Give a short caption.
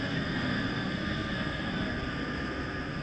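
Wind rushing over an action camera and skis running on packed snow during a fast downhill run.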